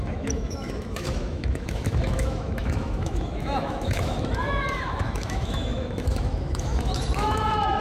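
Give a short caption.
Badminton rackets striking shuttlecocks in a large gym hall.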